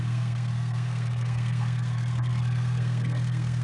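A Mitsubishi Lancer's four-cylinder engine idling steadily, a constant low hum.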